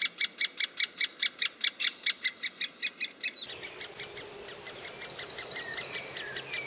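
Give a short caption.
Great spotted woodpecker nestlings calling from inside the nest hole.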